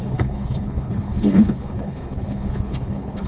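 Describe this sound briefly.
Scattered light clicks and taps of plastic as a portable blender jug's lid and flip-up straw cap are handled, over a steady low hum.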